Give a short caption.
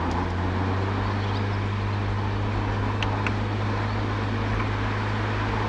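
Toyota Altezza's 1G-FE inline-six heard through its Apexi aftermarket exhaust, recorded at the rear bumper while driving slowly.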